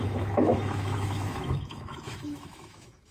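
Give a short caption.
Washing machine drum tumbling a wash load.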